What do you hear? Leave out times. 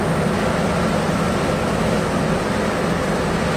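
John Deere T670i combine harvester cutting and threshing winter barley.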